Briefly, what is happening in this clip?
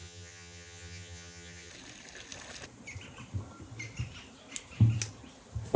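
Eggs cracked one after another against a plastic mixing bowl: sharp clicks and knocks as the shells break.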